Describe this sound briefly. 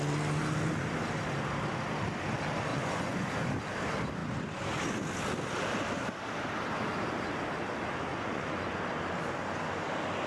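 Highway traffic noise: car and minibus engines and tyres running steadily, with several vehicles passing by and dropping in pitch as they go.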